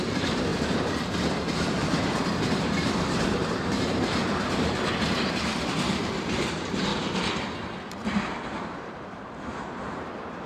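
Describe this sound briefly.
Freight train of container flatcars rolling past at speed, its wheels clattering with a rapid run of clicks over the rails.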